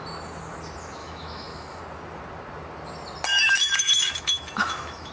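A white ceramic mug smashing on the tarmac road about three and a half seconds in: a sudden crash followed by about a second of ringing clinks as the pieces scatter.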